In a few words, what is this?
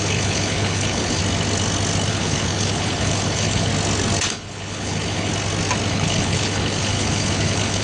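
pet feeder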